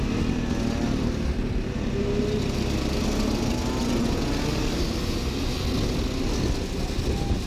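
Husaberg FE 550 supermoto's single-cylinder four-stroke engine running while riding, its pitch rising and falling with the throttle.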